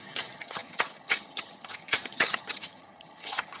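Tarot cards being handled: a string of light, irregular clicks and flicks.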